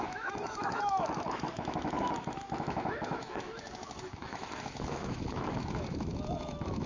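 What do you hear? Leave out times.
Paintball markers firing in rapid strings of shots, with voices shouting across the field over the firing.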